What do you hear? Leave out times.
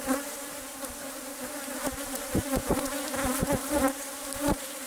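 A disturbed honeybee colony around an opened hive, a steady buzzing drone with bees passing close, the sound of a defensive colony that is stinging. Scattered short knocks run through it.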